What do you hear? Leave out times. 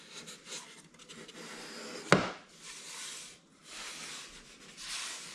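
Hands rubbing and sliding over balsa wood as a hinged balsa battery hatch is swung shut onto a model plane fuselage.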